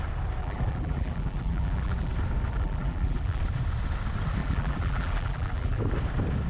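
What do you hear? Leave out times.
Wind buffeting the microphone of a camera worn by a skier moving downhill, a steady rumble, with the hiss and scrape of skis on groomed snow.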